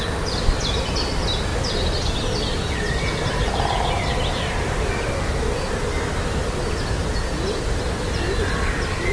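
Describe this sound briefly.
Spring woodland birdsong: several songbirds singing overlapping phrases and fast trills.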